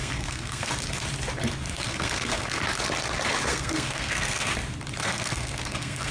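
Small clear plastic bag of sequins crinkling as fingers rummage through it, in irregular crackles and small clicks.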